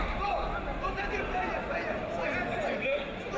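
Scattered, indistinct shouts and chatter from coaches and spectators in a large hall, none of it clear speech.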